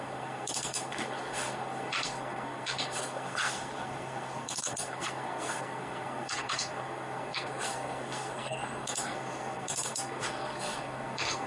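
Computer keyboard typing: scattered sharp key clicks in short quick runs of two to four, with pauses between, over a faint steady hum.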